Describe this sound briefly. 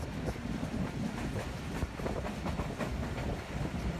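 Passenger train running along the track, heard from on board: a steady rolling noise of wheels on rail with many irregular clicks.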